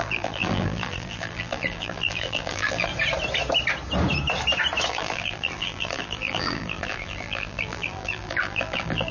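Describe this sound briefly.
A flock of young chickens peeping and clucking softly as they feed, with frequent sharp clicks of beaks pecking at a feed dish.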